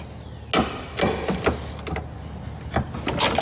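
Hand ratchet clicking as it turns and tightens the hood hinge bolt through a hood-strut bracket. There are two sharp clicks about a second in and a run of quick clicks near the end.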